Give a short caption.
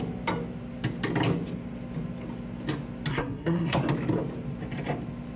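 Pliers bending and twisting the cut tabs of a metal exhaust pipe fitted into the bottom of a steel barbecue: irregular metal clicks, scrapes and knocks.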